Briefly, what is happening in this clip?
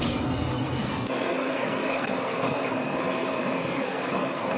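Machine-shop noise of steel being machined: a steady, noisy cutting sound with held high squealing tones over a lower hum, changing abruptly several times.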